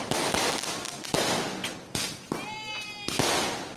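Fireworks going off: about six sharp bangs, spaced half a second to a second apart, over a continuous crackling hiss.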